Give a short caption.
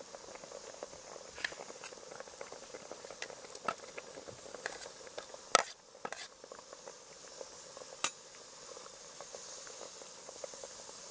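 Fish broth boiling in an aluminium pot, a steady bubbling hiss with scattered small ticks.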